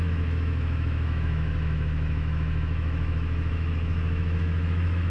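Tractor engine running steadily while pulling a planter, a deep, even drone with no change in pitch.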